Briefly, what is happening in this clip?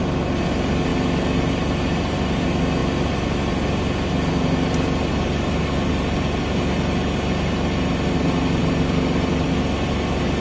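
Steady car engine hum heard from inside the cabin, with some swelling and easing in its low tones.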